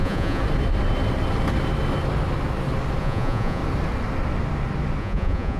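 Steady city street traffic noise: cars and buses running on the road alongside, with a faint thin high tone lasting about a second and a half early on.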